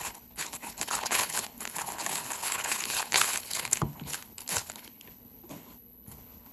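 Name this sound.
plastic bag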